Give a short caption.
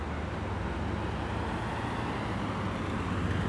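Steady city traffic noise.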